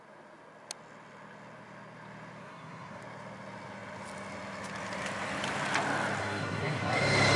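Motor vehicle engine approaching and passing, a steady hum growing louder throughout and loudest near the end, with tyre rush on the road.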